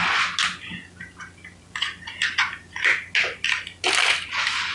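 Small plastic toy pieces and wrapping being handled: rustling and crinkling, with a few sharp plastic clicks, the loudest a pair about three seconds in.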